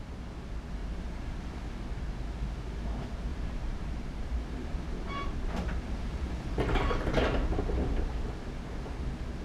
Soundscapes > Nature
An early morning recording from my back garden.